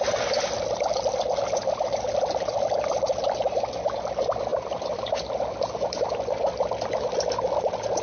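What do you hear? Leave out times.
Dry ice bubbling vigorously in water in a stainless steel bowl.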